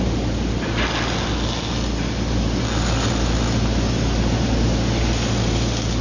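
Robotic arc welding: the arc crackles and hisses steadily as the robot arm's torch welds steel rebar frames, over a steady low electrical hum.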